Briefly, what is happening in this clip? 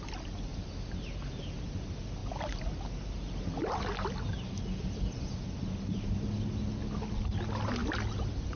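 Kayak paddle strokes in calm water: a double-bladed paddle dips and pulls.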